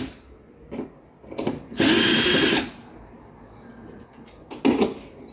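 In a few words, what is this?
cordless drill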